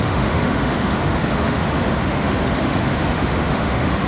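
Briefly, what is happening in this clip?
Creek waterfall with water rushing steadily over rocks and rapids, a dense, even noise with no breaks.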